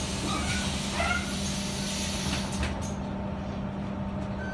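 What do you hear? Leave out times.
City bus idling at a stop with its engine humming steadily.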